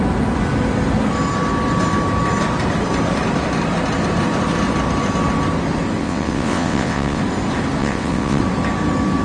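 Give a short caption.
Horizontal hydraulic baler running: a steady machine hum with a few held tones over a constant mechanical noise, some of the tones coming and going along the way.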